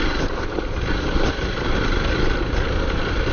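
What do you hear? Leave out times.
Hero XPulse 200 4V motorcycle's single-cylinder engine running under way.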